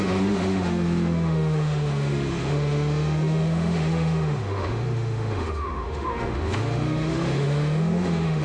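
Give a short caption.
Audi Quattro A2 rally car's turbocharged five-cylinder engine, heard from inside the cabin, revving up hard and dropping back again and again as the car accelerates, lifts and shifts gear at speed.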